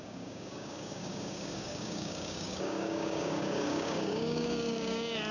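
Petrol go-kart engine coming closer, growing steadily louder, its pitch rising near the end as the kart speeds up.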